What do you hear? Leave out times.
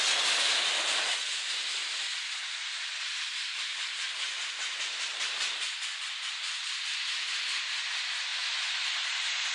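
Freight train's loaded flatcars and boxcars rolling past.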